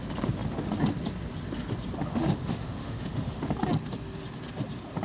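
Car driving slowly along a snow-covered road, heard from inside the cabin: a steady low engine and road rumble with irregular knocks and bumps as the car rolls over the snow.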